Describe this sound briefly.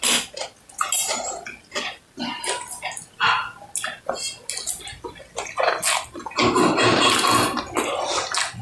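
A person eating fried rice and chilli chicken by hand: many short wet chewing smacks and mouth clicks, with fingers squishing food against a steel plate.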